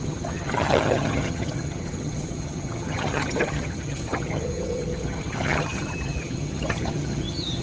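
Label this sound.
water splashing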